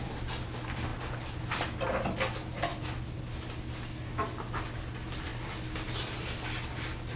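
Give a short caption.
Classroom work noise: scattered paper rustling, small clicks and knocks from students cutting out and handling paper, over a steady low electrical hum.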